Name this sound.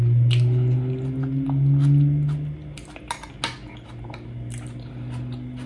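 humming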